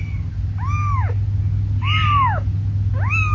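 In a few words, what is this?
kitten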